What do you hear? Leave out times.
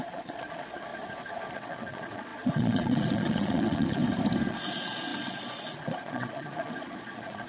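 Scuba diver breathing through a regulator underwater: a short hiss with each inhalation.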